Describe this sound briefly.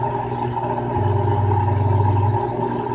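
Aquarium filtration running: a steady watery noise with a steady hum underneath.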